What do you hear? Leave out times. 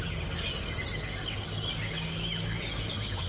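Birds chirping repeatedly over steady background noise.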